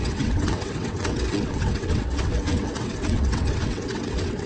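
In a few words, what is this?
sewing machine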